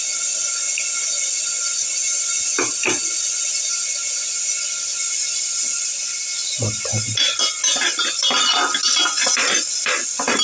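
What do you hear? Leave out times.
Garlic cloves sizzling in hot oil in a steel pan with a steady hiss.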